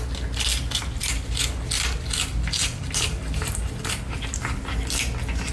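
A cat crunching a crisp lettuce leaf as it chews, in short, regular crunches of about three a second.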